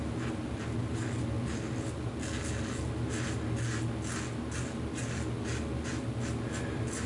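Rockwell 6C safety razor on plate 4, with a new Rockwell blade, scraping stubble through shaving lather on the neck: a quick series of short rasping strokes, about two to three a second, over a faint steady low hum.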